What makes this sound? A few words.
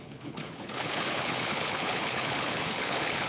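embroidery machine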